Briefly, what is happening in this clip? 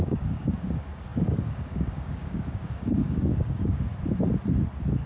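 Wind buffeting the microphone in irregular gusts.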